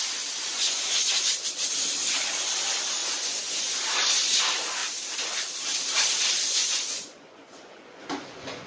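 Compressed-air blow gun with a long nozzle hissing as it blows dust out of a foam air-cleaner pre-filter from a lawn tractor. The blast wavers as the stream plays over the foam and cuts off sharply about seven seconds in, followed by a few light knocks.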